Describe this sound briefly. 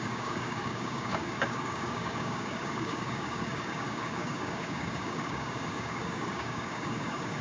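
Chicken franks simmering in a skillet of bubbling water: a steady hiss.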